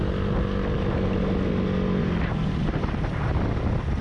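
Wind buffeting the microphone of a small motorcycle in motion, over the steady hum of its engine; the engine tone drops away a bit over halfway through while the wind rumble goes on.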